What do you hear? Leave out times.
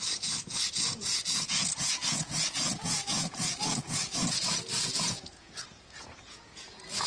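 A stone roller rubbed back and forth on a flat stone grinding slab (sil-batta), grinding wet cumin and coriander seeds into paste.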